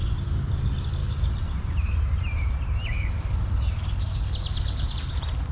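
Several songbirds calling: short chirps with quick pitch slides in the middle and rapid high trills near the end, over a steady low rumble.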